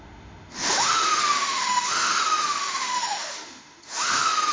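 E&C EC4P brushless motor on a FarDriver ND72530 controller spinning the Razor SX500's chain-driven rear wheel off the ground: three throttle blips, each a whine that rises sharply and then falls slowly as the wheel coasts down, over a loud hiss. This is the first throttle test after the controller install.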